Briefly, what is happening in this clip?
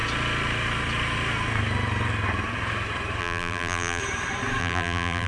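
Suzuki King Quad 750 ATV's single-cylinder engine running while riding, its note rising and falling with the throttle, with a few sharp ticks over it.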